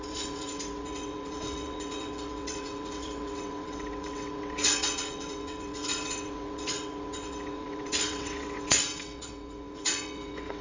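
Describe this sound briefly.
A string of bead necklace clattering and rattling in short bursts, about a dozen times, as a cat bats at it. A steady hum runs underneath.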